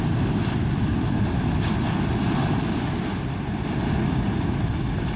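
Yasur volcano in a strombolian eruption: the vent blasts off abruptly just after the start and then keeps up a loud, steady rushing of gas jetting out lava fragments and ash.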